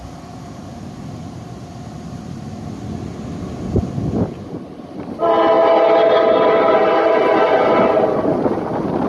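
Locomotive air horn of an approaching freight train sounding one long blast of about three seconds, starting about halfway in, a chord of several steady tones: the warning for a grade crossing. A couple of brief knocks come just before it, and wind buffets the microphone near the end.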